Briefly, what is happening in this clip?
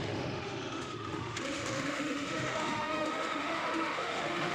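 Mahindra 275 DI tractor's three-cylinder diesel engine running steadily while pulling a cultivator through ploughed soil.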